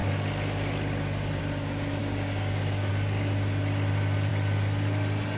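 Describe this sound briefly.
Engine of a Wacker Neuson 1501 dumper running steadily at low speed while it is driven slowly up a loading ramp onto a truck.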